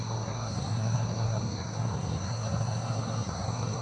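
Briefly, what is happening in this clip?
Night-time insects trilling steadily on two high pitches over a low steady hum.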